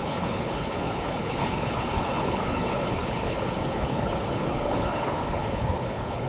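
Steady rumble of a KAI passenger train's coaches rolling on the rails as the rear of the train passes.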